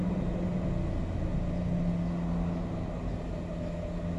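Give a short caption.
Steady hum of an industrial sewing machine's motor left running while the machine is stopped, with a couple of faint clicks.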